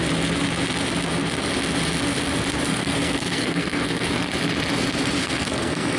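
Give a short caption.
Stick welding arc of a 7018 electrode run downhill (vertical-down) on eighth-inch-thick steel tubing: a steady crackle and sizzle.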